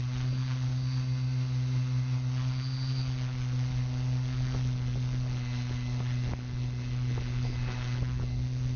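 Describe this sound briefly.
Zion EX700 multicopter's electric motors and propellers humming steadily in flight, heard through its onboard camera, with a thin high whine above; the pitch rises briefly a few times as the throttle changes.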